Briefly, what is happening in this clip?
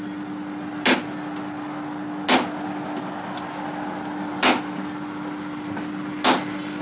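Hand hammer striking a red-hot rebar blade on a cylindrical steel post anvil. First come five widely spaced blows.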